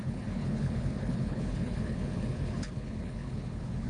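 Diesel-electric locomotive engine idling, heard as a steady low rumble inside the cab, with a single sharp click about three seconds in.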